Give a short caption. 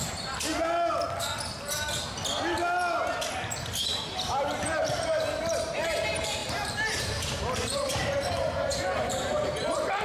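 Basketball game sounds in a reverberant gymnasium: a ball bouncing on the hardwood court amid overlapping shouting voices of players, coaches and spectators.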